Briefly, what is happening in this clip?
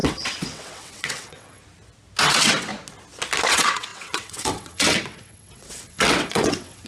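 Toy trains and track being handled, making a string of clattering knocks and cracks.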